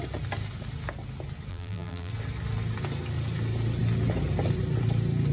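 Sliced mushrooms, butter and cream of mushroom soup sizzling in a hot pan while being stirred, the spatula clicking and scraping against the pan. A steady low hum runs underneath and grows louder about one and a half seconds in.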